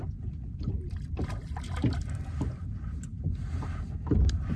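Water splashing as a hooked redfish thrashes at the surface beside a boat while it is landed, with one loud thump near the end.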